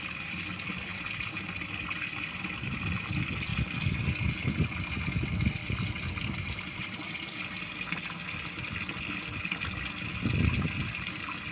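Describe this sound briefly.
Water pouring steadily into a fish tank, splashing onto the surface.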